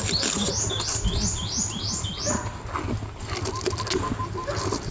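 A bird calling a quick run of about six high notes over the first two and a half seconds, with scattered clicks and rustles, the sharpest about four seconds in, as a calf chews a banana peel and shifts over dry leaves.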